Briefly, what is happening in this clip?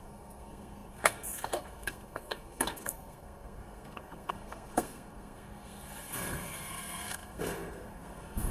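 Assembly work on an electric drive unit: scattered clicks and knocks of parts and tools being handled.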